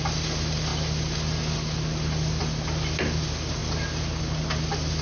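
Steady low electrical hum with a faint hiss, and a few light clicks, the sharpest a little past two and a half seconds in.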